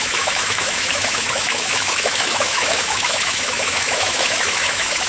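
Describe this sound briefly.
Water trickling steadily into a pond.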